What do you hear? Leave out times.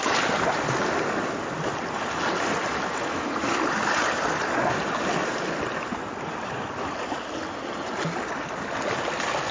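Ocean surf.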